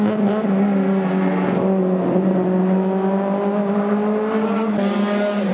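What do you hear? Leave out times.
Racing hatchback engines revving hard on the circuit, the note climbing and dropping again and again as the cars accelerate, shift and lift off for corners.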